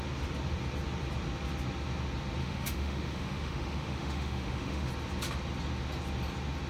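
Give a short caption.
Steady low rumble heard from inside a vehicle.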